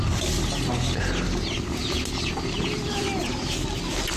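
Chickens clucking with small birds chirping in the background, and a few sharp clicks.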